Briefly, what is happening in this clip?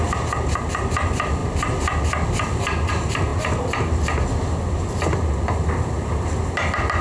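Chef's knife rapidly chopping and shredding cabbage on a plastic cutting board.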